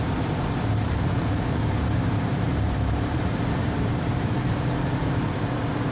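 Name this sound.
car engine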